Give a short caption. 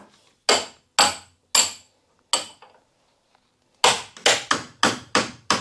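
Hammer blows on a wooden gate as its metal hinge straps are fixed on.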